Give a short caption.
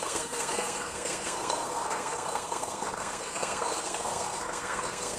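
Hot steel edge of a machete blade, cut from an old circular saw, pressed into a wet banana trunk for edge quenching, sizzling steadily as the trunk's water boils off against it.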